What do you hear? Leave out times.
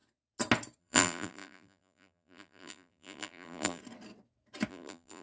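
Solid metal replica credit chips clinking and clacking against each other and the tabletop as they are handled, overlapped and set down in a row.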